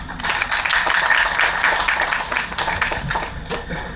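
Audience applauding: a short spell of many hands clapping that thins out near the end.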